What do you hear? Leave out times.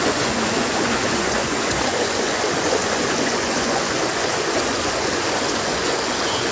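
Steady rush of flowing river water, an even hiss with no breaks.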